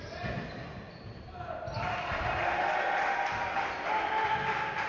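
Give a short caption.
Basketball game sounds in a large, echoing sports hall: the ball bouncing on the wooden court, with voices calling out on and around the court.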